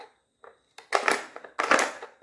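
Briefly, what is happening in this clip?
Nina Ottosson Hide N Slide plastic dog puzzle being nosed and pawed by a dog hunting for treats: irregular clatter and scraping of the plastic sliders and pegs, in bursts with short pauses.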